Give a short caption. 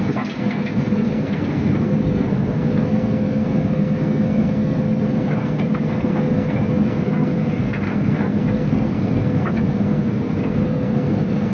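JCB backhoe loader's diesel engine running steadily, heard from inside the cab while the backhoe is being operated. A steady whine sits above the engine.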